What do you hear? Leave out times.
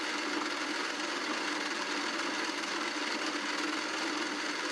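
Small battery motor of a vintage 1990 Barbie toy washing machine and dryer turning the plastic drums, a steady whir that does not change.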